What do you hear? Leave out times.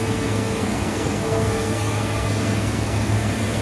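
A steady low mechanical hum with a fainter higher tone above it, holding at an even level throughout: running machinery or ventilation in a workshop.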